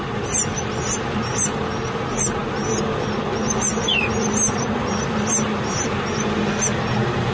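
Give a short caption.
Canary nestlings begging as the parent feeds them.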